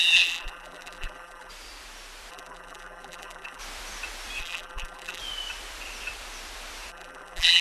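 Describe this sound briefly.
Pileated woodpecker calling: short bursts of loud, quickly repeated call notes in four bouts.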